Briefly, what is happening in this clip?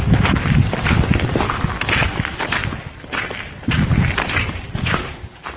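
Footsteps on loose volcanic sand and gravel, an irregular run of short crunches with low rumbling handling or wind noise.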